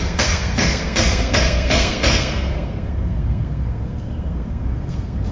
Church of the Annunciation of the Blessed Virgin Mary, Prague, Czech Republic - Orthodox Church of the Annunciation of the Blessed Virgin Mary
Good Friday preparation at empty Orthodox Church of the Annunciation of the Blessed Virgin Mary in Prague 2. The gothic building is used currently by Orthodox Church.